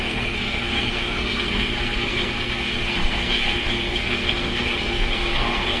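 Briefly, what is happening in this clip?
Steady motor hum and whir of aquarium pump equipment.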